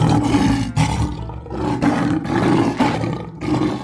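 Male lion roaring: a run of deep, rough roars and grunts, one about every second.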